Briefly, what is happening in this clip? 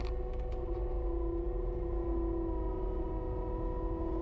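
Cat 299D3 compact track loader's diesel engine and hydraulics working under load while digging.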